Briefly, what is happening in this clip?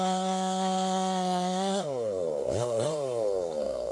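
Ported Stihl chainsaw cutting through a large log. It runs at a steady high pitch at full throttle in the cut, and several times the pitch swoops down and back up in quick throttle blips before it settles into the cut again.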